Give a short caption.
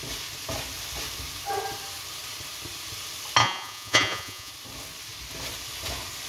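Chop suey vegetables sizzling in a stone-coated wok while a wooden spatula stirs them, knocking and scraping against the pan.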